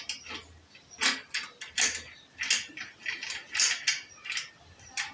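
Light, irregular clicks and taps of a bicycle V-brake arm and its rubber brake shoe being handled and pushed against the wheel rim.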